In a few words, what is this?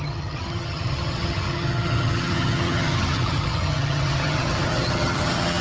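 truck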